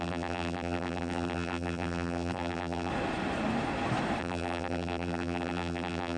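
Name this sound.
aircraft pushback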